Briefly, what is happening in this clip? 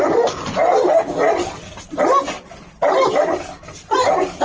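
Serbian defense dog barking at a bite sleeve, in fast runs of loud barks with short breaks, the barking of a guard dog provoked in protection work.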